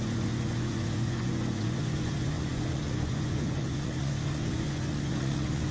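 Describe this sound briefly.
Small outboard motor running steadily as a Gheenoe skiff cruises down a canal.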